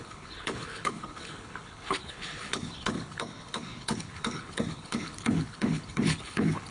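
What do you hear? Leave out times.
A rubber mallet repeatedly striking the wooden handle of a woodcarving gouge, driving it into a plank.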